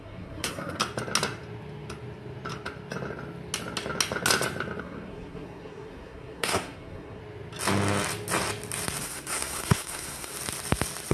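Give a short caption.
Stick (SMAW) welding arc from an ES1200 inverter welder burning a 3.2 mm electrode.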